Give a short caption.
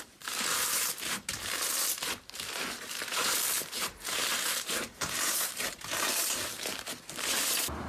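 Pink slime packed with foam beads (floam) crackling and crunching as hands press and knead it, swelling with each press.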